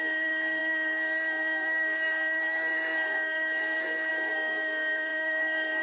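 A radio football commentator holding the goal cry, one long unbroken "gol" on a single steady high note.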